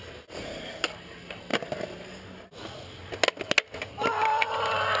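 Skateboard on concrete: wheels rolling, with sharp clacks and slaps of the board, a cluster of them about three and a half seconds in. Then a long, loud yell.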